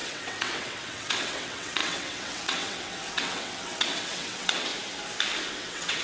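Homemade DC-motor walking robot's curved wooden-strip legs tapping on a hard stone floor in a steady rhythm, about three taps every two seconds, over the steady hum of its small geared motor.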